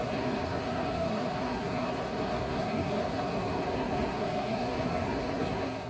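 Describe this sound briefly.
Air compressor motor and pump running steadily.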